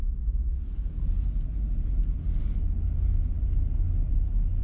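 Steady low rumble of road and drivetrain noise heard inside the cab of a 2024 Ford F-350 Super Duty with the 7.3-litre gas V8, cruising at road speed.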